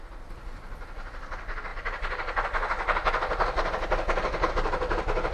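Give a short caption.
Steam locomotive 35028 Clan Line, a rebuilt Bulleid Merchant Navy Pacific, working a passenger train up a steep bank.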